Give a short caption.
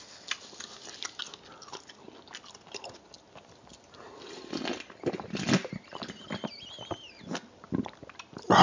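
A person chewing food close to a clip-on microphone, with many short crunches and clicks scattered through the chewing.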